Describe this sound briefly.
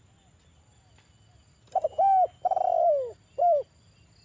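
Spotted dove cooing.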